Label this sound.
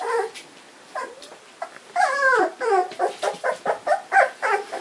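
puppy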